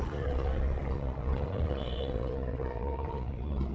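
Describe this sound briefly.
Sonalika 750 DI tractor's diesel engine running steadily under heavy load, hauling a trolley overloaded with logs.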